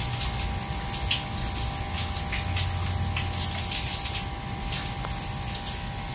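Water spraying from a handheld shower hose onto a wet Maine Coon's fur, rinsing out shampoo, with frequent small splashes and a steady hum underneath.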